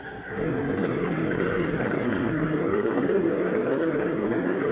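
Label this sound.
RC plane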